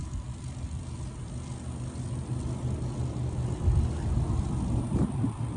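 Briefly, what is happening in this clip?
Wind buffeting the phone's microphone as the bicycle rolls along: a steady low rumble.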